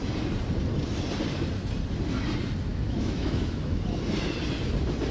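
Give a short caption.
CPKC freight train passing close by: the cars' wheels click over rail joints in a steady clickety-clack above a loud, continuous rumble.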